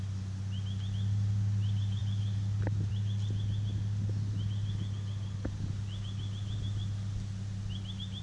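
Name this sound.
engine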